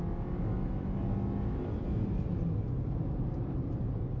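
Engine of a small 1100cc petrol car heard from inside the cabin while driving, a steady hum over low road and tyre noise. The tone is clear for about two seconds, then less distinct. It sounds really good, like a sports car.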